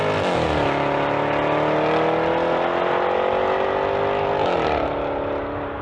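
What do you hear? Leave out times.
Four short clips in a row of high-performance SUV engines revving and accelerating hard, cut one after another. Each engine note rises and falls in pitch as it pulls away. They include a Mercedes-AMG GLC 63's V8 and a supercharged Jeep Grand Cherokee Trackhawk V8.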